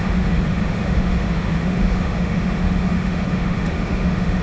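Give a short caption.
Steady cabin noise inside a Boeing 737-800 taxiing after landing: a low, even rumble of its CFM56-7B engines at idle and the airframe rolling along the taxiway.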